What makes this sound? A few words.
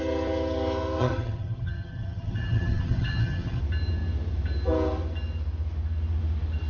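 freight train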